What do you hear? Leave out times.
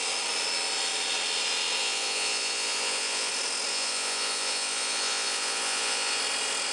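Evolution Rage 3 sliding mitre saw with a diamond blade grinding steadily through a steel-reinforced pre-stressed concrete lintel.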